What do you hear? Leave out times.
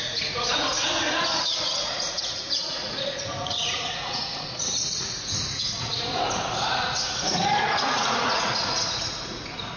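Basketball game in a large gym: the ball bouncing on a wooden court, with indistinct voices of players calling out, all echoing in the hall.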